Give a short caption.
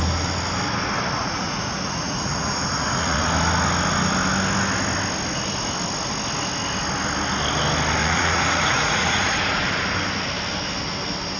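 Outdoor ambience of a steady high-pitched insect trill, crickets or similar, with a few passing road vehicles swelling and fading as low rumbles.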